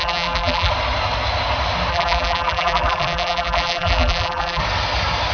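HO scale model trains running on the layout: a steady low hum under a higher whirring of motors and wheels on the track, with no breaks or sudden events.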